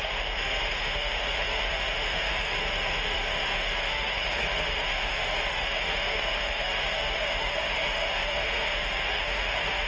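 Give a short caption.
Steady, loud rush of wind over a camera mounted outside a Sonex light airplane in flight, with the drone of its Volkswagen-based engine underneath.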